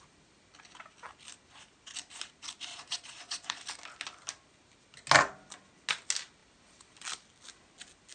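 Scissors snipping through the paper backing of a self-adhesive case badge, with the backing paper rustling and crinkling as it is peeled away. A quick run of short rustles and snips for a few seconds, one louder snip about five seconds in, then a few lighter ticks.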